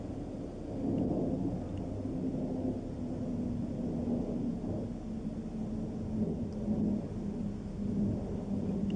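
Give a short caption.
Low, wavering rumble of a Boeing 747-400 airliner's four jet engines heard from far below as it cruises high overhead, swelling and fading unevenly.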